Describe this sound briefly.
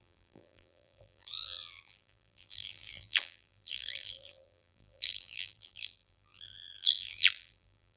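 Young Maine Coon kittens mewing: a series of high, sliding mews.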